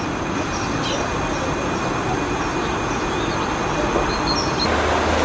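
Outdoor ambience: a steady low rumble with a few faint, short bird chirps over it, changing at a cut about four and a half seconds in.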